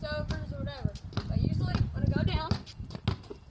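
Basketball being dribbled on a concrete driveway, a few sharp bounces under a child's talking.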